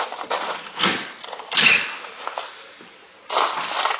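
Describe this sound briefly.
Irregular crunching and rustling noises in short bursts.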